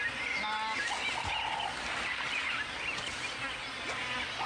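Wild bird calls: many small chirps throughout, a short, loud call about half a second in, and a buzzy call just after it.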